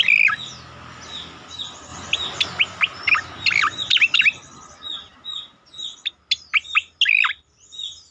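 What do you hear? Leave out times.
Striated grassbird (cica koreng) singing: phrases of quick, sharply falling notes repeated in bursts, with short high chips between them.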